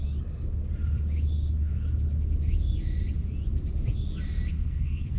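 Small birds chirping, short calls that rise and fall in pitch, about two a second, over a steady low rumble.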